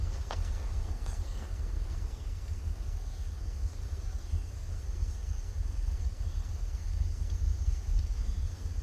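Outdoor ambience of insects droning steadily at a high pitch, over a low rumble on the microphone and footsteps in grass as the camera-holder walks. A few faint, short, falling chirps come through now and then.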